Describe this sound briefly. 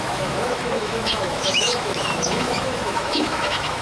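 A mixed aviary flock of small finches chirping: short, high calls scattered irregularly.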